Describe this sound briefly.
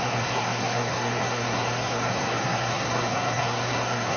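Nuova Simonelli Aurelia three-group espresso machine pulling a shot: its rotary pump runs with a steady, even hum while the espresso flows.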